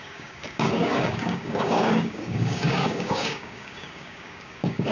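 A steel ladle stirring kheer in a steel cooking pot, knocking sharply against the pot about half a second in and once more near the end.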